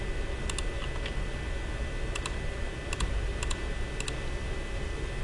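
Computer mouse clicks, each a quick press-and-release double tick, about five of them spread over a few seconds above a faint steady electrical hum.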